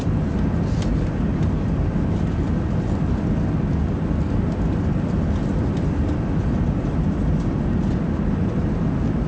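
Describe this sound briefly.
Steady low rumble of an Airbus A380's engines and rushing air, heard inside the passenger cabin during the climb after takeoff, with a faint steady whine above it.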